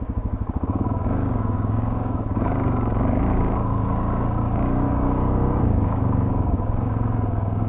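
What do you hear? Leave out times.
Suzuki DR-Z400's single-cylinder four-stroke engine running as the dual-sport bike is ridden off-road, its revs rising and falling with the throttle.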